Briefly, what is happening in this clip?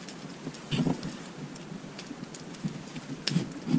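Knife blade cutting into a thin living sapling: scattered small clicks and cracks of the wood.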